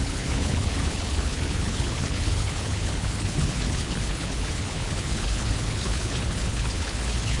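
Steady rain falling: an ambient rain track with an even hiss and a low rumble underneath.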